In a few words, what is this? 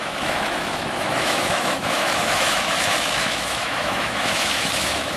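ground spinner firework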